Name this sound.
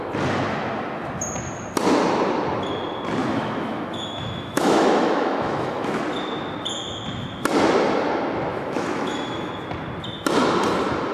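tennis ball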